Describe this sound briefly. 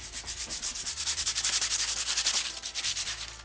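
Sandpaper rubbed by hand along a rusty, painted bicycle fork in quick back-and-forth rasping strokes, stripping rust and paint down to bare metal.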